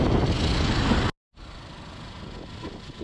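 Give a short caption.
Motorcycles riding along a town road, heard from a camera on one of the bikes: engine noise mixed with heavy wind rush on the microphone.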